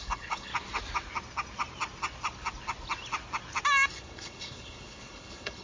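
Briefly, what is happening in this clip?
Birds calling.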